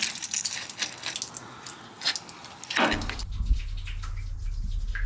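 Water dripping and trickling inside a steam boiler being washed out, first as a dense run of small splashes and clicks. About two and a half seconds in, a low steady hum sets in suddenly, with a few single drips plinking over it.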